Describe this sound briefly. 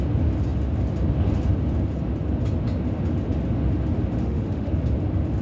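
Bombardier Twindexx Swiss Express double-deck train running at speed, heard from the driver's cab: a steady rumble of the running gear on the rails.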